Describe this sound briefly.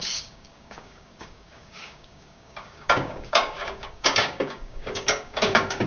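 Hand ratchet wrench clicking in several quick runs, with short pauses between, as the rear bumper bolts are tightened.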